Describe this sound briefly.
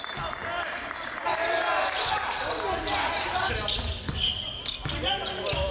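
A basketball bouncing on the wooden floor of a large gymnasium during a game, with the shouts of players mixed in.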